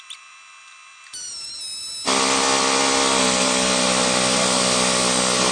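Pneumatic air hammer driving a punch against the seized, mushroomed top link pivot pin of a 1957 Ford 660 tractor. It starts with a lighter burst and a quieter gap, then runs loud and continuously from about two seconds in, as the pin starts to move.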